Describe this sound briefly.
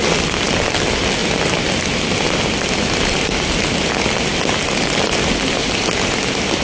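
Rain falling on a hard surface.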